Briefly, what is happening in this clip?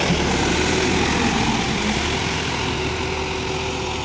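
John Deere 5310's three-cylinder diesel engine running steadily under load as the tractor drives a rotavator through flooded paddy mud.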